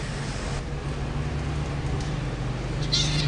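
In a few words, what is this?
kitten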